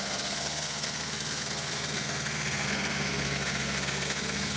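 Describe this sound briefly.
Compact tractor's engine running steadily under load while driving a rear-mounted rotivator through dry soil, with a continuous churning noise over the engine. The engine's pitch wavers slightly as the load changes.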